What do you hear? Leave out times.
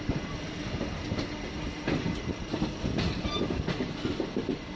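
Moving passenger train: a steady low rumble with irregular clatter and knocks as the wheels run over the track.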